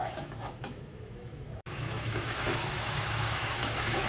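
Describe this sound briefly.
A spatula scrapes and knocks against a metal kadai as chicken and potato pieces are turned in a spiced masala, over a steady frying sizzle.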